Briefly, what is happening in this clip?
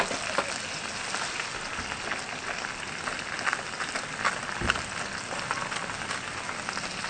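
Food sizzling on a multi-griddle pan over a camp burner: a steady frying hiss with fine crackles.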